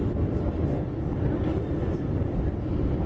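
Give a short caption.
Loud, steady rumble of an R46 subway car running through a tunnel, heard from inside the car.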